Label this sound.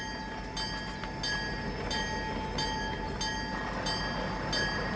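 train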